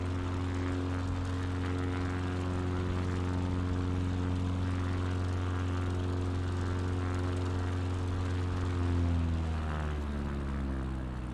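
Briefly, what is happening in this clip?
Propeller drone of an electric radio-controlled model floatplane, holding one steady pitch.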